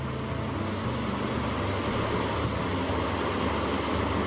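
Steady rushing of a fast mountain creek flowing past a logjam.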